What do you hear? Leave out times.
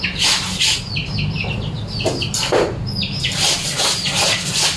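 Wet clothes being scrubbed by hand in a plastic tub.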